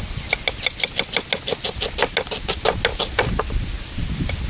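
Kitchen knife chopping shallots on a small wooden cutting board: a fast, even run of knocks, about seven a second, that breaks off after three and a half seconds, followed by a few single chops near the end.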